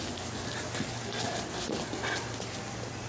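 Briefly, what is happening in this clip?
A few faint, scattered taps and knocks.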